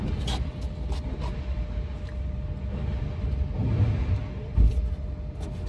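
Steady low rumble heard from inside a parked car, with scattered light clicks and rustles and one heavy thump about four and a half seconds in.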